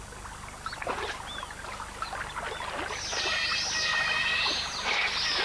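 Giant otters calling: a run of high squeals that rise and fall, starting about two and a half seconds in and growing louder, over faint splashing of water.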